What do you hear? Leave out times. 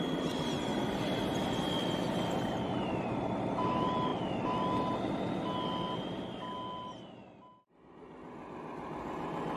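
Heavy truck engine running steadily.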